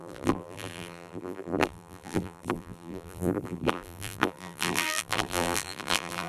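Car and house doors being handled: a quick run of latch clicks, handle clunks and knocks, a short rasp about four and a half seconds in, and a heavy thump like a door shutting just before the end.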